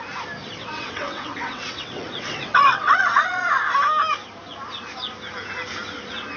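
Chickens squawking in distress while a dog attacks a rooster, with a loud burst of frantic squawks about two and a half seconds in that lasts a second and a half.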